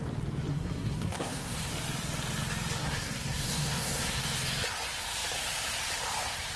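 Raw chicken pieces dropped into hot oil and fried spice paste in a wok, sizzling, with the hiss building up over the next couple of seconds. There is a sharp knock about a second in. A low steady hum runs underneath and stops about two-thirds of the way through.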